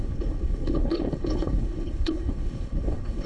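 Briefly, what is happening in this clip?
Scattered light clicks and a few louder knocks.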